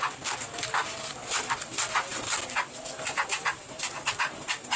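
Kitchen knife slicing shallot greens on a plastic cutting board: a quick, uneven run of crisp taps, about four a second, as the blade hits the board.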